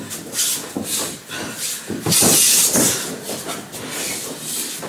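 Boxers sparring: shuffling feet and glove contact with short hissing bursts, the loudest about two and a half seconds in.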